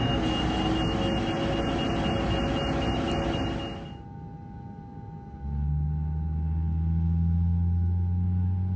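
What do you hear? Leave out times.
Aircraft tug towing an Airbus A320.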